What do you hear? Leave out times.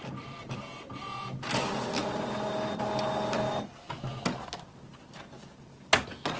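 Epson XP-970 inkjet printer drawing in a sheet of 300gsm card from its rear feeder and printing it. Small clicks and rattles come first.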